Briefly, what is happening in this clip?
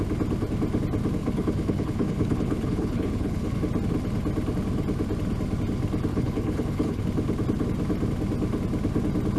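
Steady low rumble of a vehicle engine running.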